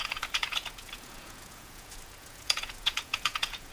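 Typing on a computer keyboard: a quick run of keystrokes at the start and another about three seconds in.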